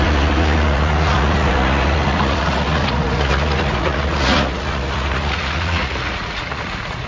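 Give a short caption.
John Deere tractor engine running with a steady low drone as it drives past towing a Broughan silage trailer.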